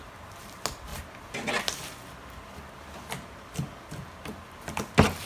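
Soft clay slime being stretched and then pressed and folded on a table by hand, giving scattered sticky clicks and pops, with a short crackly run about two seconds in and the loudest pop about five seconds in.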